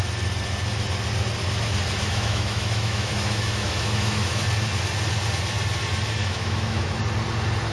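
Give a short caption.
Canadian Pacific freight train at a level crossing.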